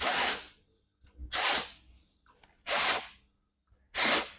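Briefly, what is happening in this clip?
Short bursts of blown air clearing dust from a laptop's internals.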